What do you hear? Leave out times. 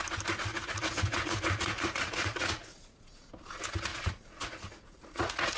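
Large kitchen knife slicing raw chicken breast on a plastic cutting board: irregular cutting strokes and knocks of the blade against the board, with a faint low steady hum beneath.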